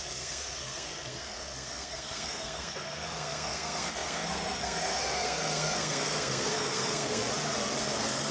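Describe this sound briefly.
Turbocharged diesel engine of a Pro Field pulling tractor under full load down the track, with a high turbo whistle.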